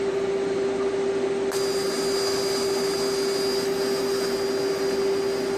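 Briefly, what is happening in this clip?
AHP Alpha-TIG 200X TIG welder over a steady hum.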